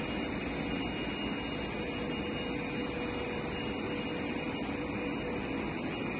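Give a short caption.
Double-sided extrusion PE coating machine running: a steady, even machine rush with a constant mid-pitched tone and a fainter high whine.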